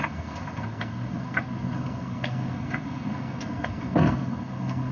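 Hydraulic jack being pumped to lift the engine, giving faint light clicks about every half second and one louder clack about four seconds in.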